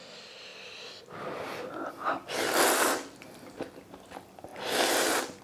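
A person slurping hele noodles hard from a bowl, with two long sucking slurps about two and five seconds in.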